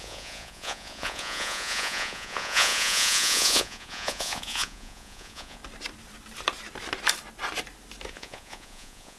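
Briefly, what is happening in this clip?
Cardboard record jacket and paper insert being handled and slid across a wooden tabletop: several rustling, sliding swishes of paper, with light taps and knocks in between.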